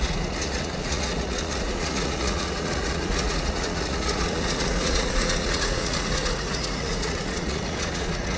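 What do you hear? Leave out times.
The electric motor and geared drivetrain of an RC4WD Gelande 1:10 scale crawler run steadily as it drives, with its tyres crunching over dirt and rock.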